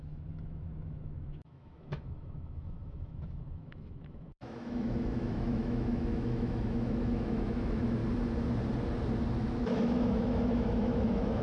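For about five seconds, a low steady engine hum inside a pickup truck's cab, with a few faint clicks. After a sudden cut, a loud steady drone of grain-handling machinery running at the grain bins, with a steady hum that grows stronger about nine seconds in.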